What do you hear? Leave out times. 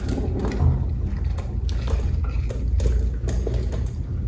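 Pigeons pecking seed from plastic dishes: a fast, irregular run of faint clicks and taps, with wing flaps as the birds jostle over the food.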